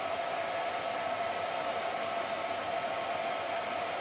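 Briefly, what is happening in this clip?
Cine film projector running: a steady whirring hum with a constant mid-pitched tone.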